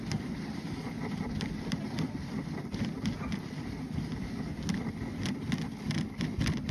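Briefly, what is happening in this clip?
A dog sled running over a packed snow trail: a steady rushing rumble from the runners.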